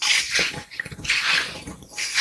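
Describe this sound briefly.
A spatula stirring sliced apples, blueberries and cinnamon in a glass bowl.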